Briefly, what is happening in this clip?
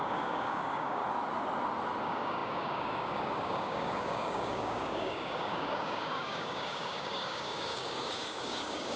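Airbus A380 on final approach passing low overhead: a steady jet roar.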